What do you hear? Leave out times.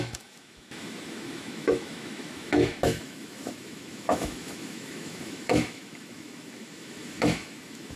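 Wood being chopped with a blade.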